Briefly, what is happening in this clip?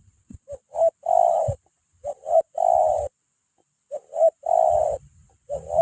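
Spotted dove (terkukur) cooing.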